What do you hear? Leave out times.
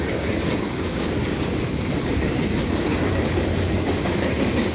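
Freight cars of a long mixed freight train rolling past close by: a steady rumble of steel wheels on rail with clickety-clack over the rail joints and occasional faint high wheel squeals.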